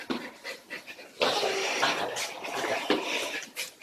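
A small dog panting, with a few light knocks as plastic toy bowling pins are set upright on the floor.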